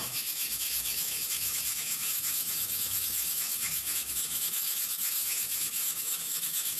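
Bristles of a pituá brush rubbed rapidly to and fro against a surface: a steady, fast scrubbing made of many quick, even strokes.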